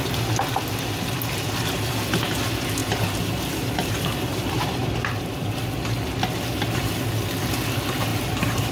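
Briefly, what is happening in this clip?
Pork belly with tomatoes and chilies sizzling in a frying pan, stirred with a wooden spatula that scrapes and taps against the pan now and then, over a steady low hum.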